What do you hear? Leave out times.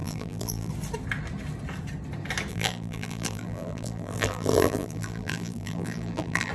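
Someone eating a raw oyster from its shell.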